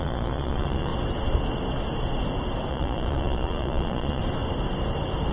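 Insects chirping: short high chirps every second or two over a steady background hiss and low rumble.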